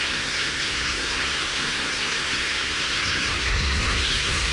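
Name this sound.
birds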